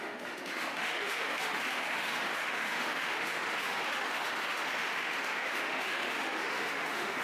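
Audience applauding: many hands clapping, swelling about half a second in and easing off near the end.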